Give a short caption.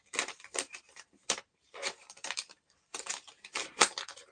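Clear plastic card sleeve and rigid top loader being handled as a trading card is slid into them: faint, scattered crinkles and scrapes of plastic.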